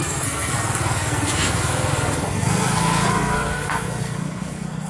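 A passing motor vehicle on the road: a steady engine hum that grows louder to about two and a half seconds in, then fades. A single short click about three and a half seconds in.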